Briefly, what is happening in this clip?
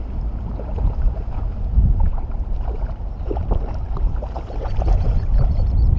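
Wind buffeting the microphone, with a hooked trout splashing and thrashing at the lake surface as it is played toward the net.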